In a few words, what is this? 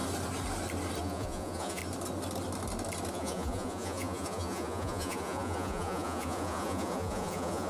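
diesel engine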